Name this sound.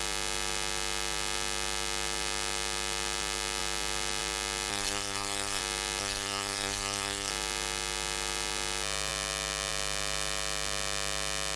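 electrical hum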